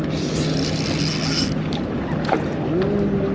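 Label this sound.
fishing reel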